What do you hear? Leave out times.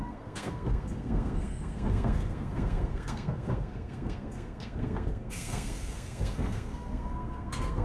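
Interior running sound of a Hakodate City Tram 3000 series car with Toyo GTO VVVF inverter control: a steady low rumble of wheels on rail with frequent knocks from the track.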